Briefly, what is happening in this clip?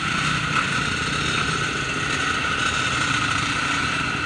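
Several motocross dirt bike engines running at idle and low revs as bikes ride slowly past, with a steady high hum throughout.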